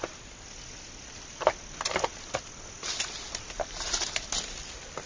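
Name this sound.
footsteps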